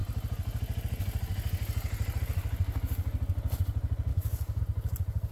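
Arctic Cat ATV engine idling with a steady, rapid low putter. A few light clicks come in the second half.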